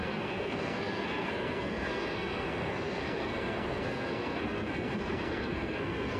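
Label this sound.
freight train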